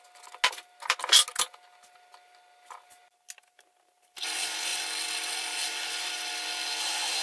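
A few short scrapes and taps as the wood is marked out. About halfway through, a benchtop drill press starts running and keeps up a steady hum as its twist bit bores into a wooden block.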